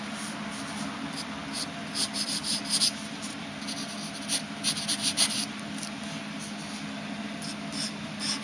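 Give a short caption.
Wooden graphite pencil scratching across sketch paper, in short bursts of quick strokes with pauses between them, over a steady low hum.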